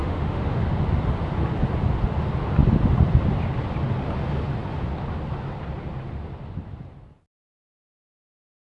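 Outdoor wind noise buffeting the microphone as a steady low rumble, swelling briefly about two and a half seconds in, then fading out about seven seconds in.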